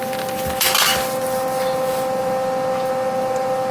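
A steady, even hum made of a few fixed tones, with two short sharp clicks about half a second in, as of a part being handled.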